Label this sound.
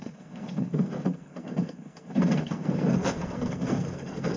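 trap setting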